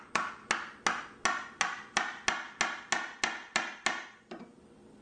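Ramming rod knocked repeatedly down inside a PVC rocket motor casing, driving a tight-fitting propellant grain segment toward the bottom: an even run of sharp knocks, about three a second, each with a short ring, ending a little before the last second.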